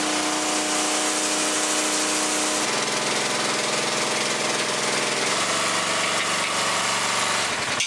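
Truck engine running steadily while driving, its engine note changing in steps twice, about two and a half and five and a half seconds in.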